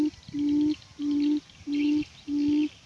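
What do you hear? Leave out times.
Buttonquail's low hooting call, the lure for the trap.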